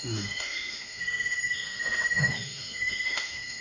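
A steady, high, thin trill of night insects runs throughout, with a few sharp crackles from the wood fire and faint low voices murmuring about two seconds in.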